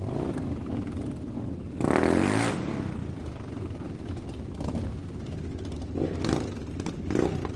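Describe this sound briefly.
Toy RC rock crawler's small electric motors and plastic gearbox whirring as it drives over dirt, with a few clattering knocks from the chassis and tyres. The pitch rises and falls as it speeds up and slows down.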